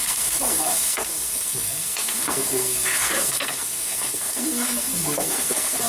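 Wood-fired oven: a steady sizzling hiss with the crackle of the wood fire, and a few sharp pops.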